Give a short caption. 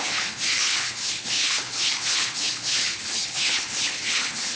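Stiff long-handled floor brush scrubbing a wet tiled floor in quick, even back-and-forth strokes.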